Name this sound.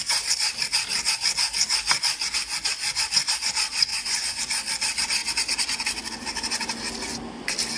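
brush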